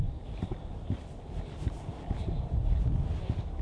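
Wind buffeting the camera's microphone outdoors, a steady low rumble with a few faint knocks.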